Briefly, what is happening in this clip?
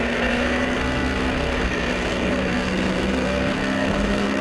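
Triumph Street Triple R 675's three-cylinder engine through an unbaffled Arrow exhaust, revving hard under acceleration: the pitch climbs.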